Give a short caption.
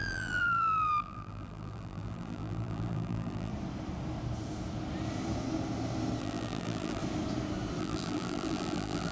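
Fire engine siren wailing in slow rising and falling sweeps, growing louder as it approaches.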